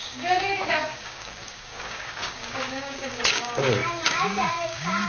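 Chopped onion and garlic sizzling in oil in a stainless steel wok, stirred with a metal spatula that clicks and scrapes against the pan now and then. A voice is heard faintly at times.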